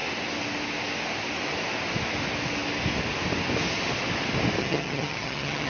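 Steady noisy hum of an enclosed parking garage with a faint steady tone, and from about one and a half seconds in uneven low rumbling of wind noise on the microphone as the camera moves.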